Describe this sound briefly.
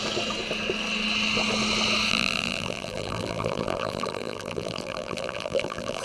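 Scuba diver breathing through a regulator underwater.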